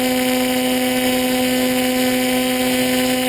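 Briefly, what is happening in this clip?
Onboard sound of a model aircraft's motor and propeller: a steady droning hum that holds one pitch throughout, with air rushing past the camera.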